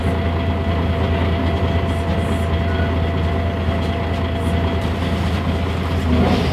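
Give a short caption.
Mercedes-Benz O345 Conecto city bus heard from inside the cabin, its diesel engine running with a steady low hum.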